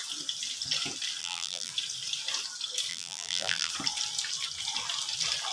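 Pot of chicken soup broth bubbling at the boil while a ladle stirs it, with light scrapes and knocks of the ladle against the pot.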